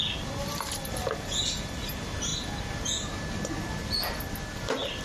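Clear plastic wrap around a phone box being slit and handled with a small box cutter: rustling and a few sharp clicks, the loudest about four and a half seconds in. Small birds chirp repeatedly in the background.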